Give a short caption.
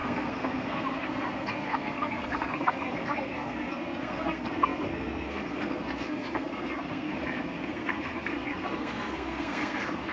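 A large flock of 31-day-old broiler chickens clucking, many short calls from many birds overlapping into a constant chatter.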